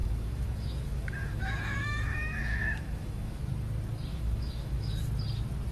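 A rooster crowing once, faintly, starting about one and a half seconds in and lasting about a second and a half, over a steady low rumble.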